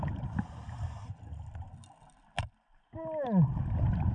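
Scuba diver's exhaled bubbles from the regulator rumbling and gurgling underwater. They stop briefly about two seconds in, with a single sharp click in the gap, then a short falling tone and the bubbling starts again.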